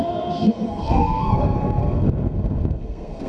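Wind rushing over an onride microphone as a free-fall tower's seats drop, with voices and pitched sounds over it, among them a rising call about half a second in.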